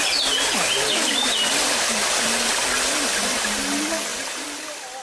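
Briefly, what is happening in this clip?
Shallow rocky river flowing, a steady rush of water.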